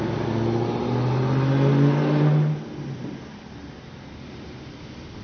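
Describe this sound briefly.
A road vehicle's engine accelerating past.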